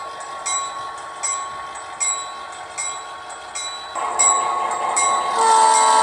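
Model diesel locomotive's sound system: the bell ringing in single strikes about every three-quarters of a second, the engine sound swelling about four seconds in, then a multi-chime horn blowing a long, steady blast near the end.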